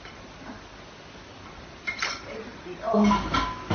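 Metal tubes of a clothes rack clinking and knocking together as they are handled, a few light clinks about two seconds in, then louder knocks near the end.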